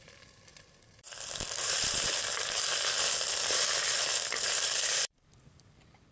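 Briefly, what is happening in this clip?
Chopped fresh herbs sizzling loudly as they fry in oil in a pot, stirred with a wooden spoon.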